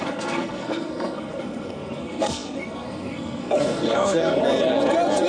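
A single sharp click of a six-iron striking a golf ball off the tee, about two and a half seconds in. About a second later the gallery's voices rise in a busy murmur.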